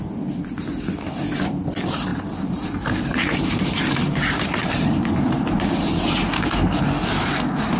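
Paper and stationery being handled: a rustling, scraping sound that picks up about two and a half seconds in, with sharp taps or clicks about one and a half, four and a half and six and a half seconds in.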